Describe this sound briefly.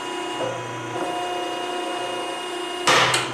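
Hydraulic ironworker running with a steady hum while punching holes in steel plate.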